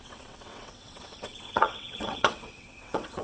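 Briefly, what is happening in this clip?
A few soft, irregular knocks of footsteps on an aluminum stepladder as someone climbs up into a truck box's side door, over faint outdoor ambience.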